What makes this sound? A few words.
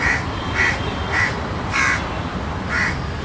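crow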